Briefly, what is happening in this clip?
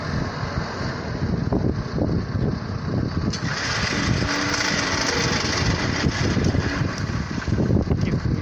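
John Deere tractor engine running under load, driving a rear-mounted Vogel & Noot TST 300 mulcher whose rotor shreds brushy regrowth and soil after stump clearing.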